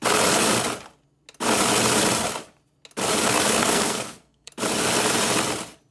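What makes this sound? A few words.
blender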